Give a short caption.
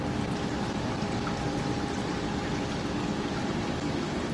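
Steady background hiss with a faint, even hum underneath: room tone, with nothing starting or stopping.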